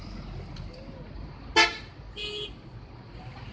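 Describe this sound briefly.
Large bus engines running and pulling past in street traffic, a steady low rumble.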